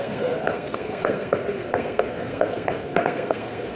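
Chalk writing on a blackboard: a string of about ten sharp, irregular taps with faint scratching between them.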